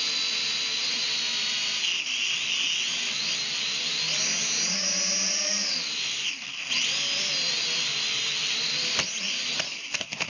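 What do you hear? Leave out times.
Small drone's electric motors and propellers whining steadily at a high pitch.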